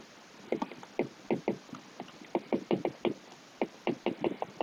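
Stylus tip tapping on an iPad's glass screen during handwriting: a quick, irregular run of faint, soft taps.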